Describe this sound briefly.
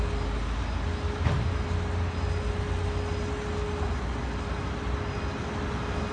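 Caterpillar hydraulic excavator's diesel engine running steadily while it digs soil and loads a dump truck.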